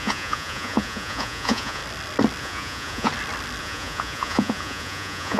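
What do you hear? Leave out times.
A puppy shifting its paws on a raised place board and mouthing treats from a hand: a dozen or so soft knocks and clicks at irregular intervals.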